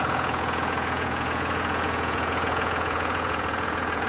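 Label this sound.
truck engine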